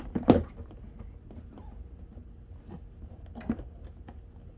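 Cardboard box being handled and its lid lifted off: a few sharp taps and rustles in the first half second, the loudest about half a second in, then another knock a little before four seconds in.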